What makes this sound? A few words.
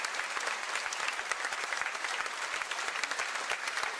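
audience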